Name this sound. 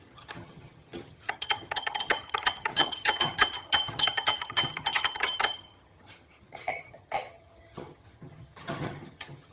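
spoon in jar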